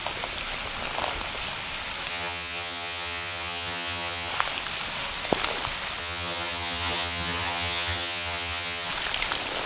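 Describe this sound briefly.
Steady rain falling on leaf litter and bare branches, with scattered single drops ticking louder.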